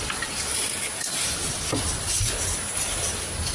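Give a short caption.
Mora 122 carving knife slicing shavings off a basswood blank.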